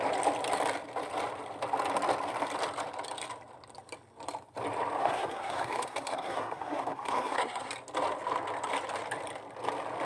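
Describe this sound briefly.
A gloved hand swishing plastic lip gloss tubes and caps around in water in a plastic tub: dense clattering of plastic with water sloshing.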